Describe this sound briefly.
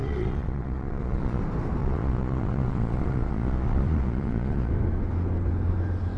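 Motorcycle running steadily at road speed, a low engine hum mixed with wind and road noise.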